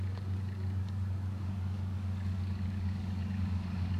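A steady low engine hum that grows gradually louder, like a nearby motor vehicle.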